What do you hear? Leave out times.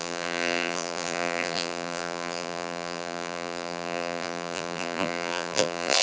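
Sharp clicks and clinks of small hard objects being handled, such as tools set down on a tying bench.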